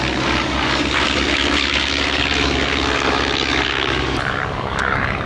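Two Miles Magister trainers in formation, their de Havilland Gipsy Major four-cylinder engines and propellers running steadily in a flypast. The sound is fullest through the middle, and the steady low engine note breaks up near the end.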